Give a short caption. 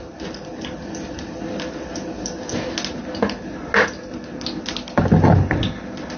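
Kitchen handling at the stove: a small seasoning container being handled over a frying pan, with scattered light clicks.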